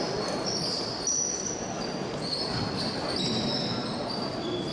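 Basketball being dribbled on a hardwood court in a large gym, with short high-pitched sneaker squeaks coming and going and a steady crowd murmur echoing in the hall.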